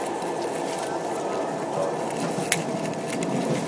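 Steady indistinct background hubbub, with a single sharp click about two and a half seconds in.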